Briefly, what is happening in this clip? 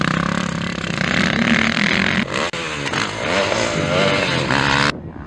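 Motocross dirt-bike engines revving hard, their pitch climbing and falling as the riders work the throttle and gears.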